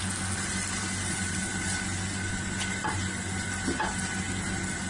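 Chicken and vegetables in tomato purée sizzling in a nonstick wok while being stirred with a spatula, which taps the pan twice, about three and four seconds in.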